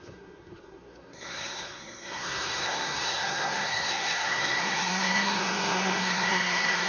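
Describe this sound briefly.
Ryobi cordless drill driving screws up into undermount sink mounting clips beneath a butcher block countertop. The motor runs with a steady whine.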